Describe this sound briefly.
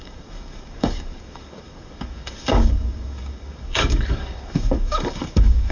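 Cardboard box being opened and handled on a desk: about five sharp knocks and thumps.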